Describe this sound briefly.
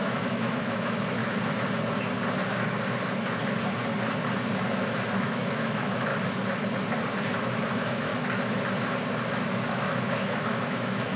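Lottery draw machine running: its air blower roars steadily while the white balls tumble in the clear acrylic globe.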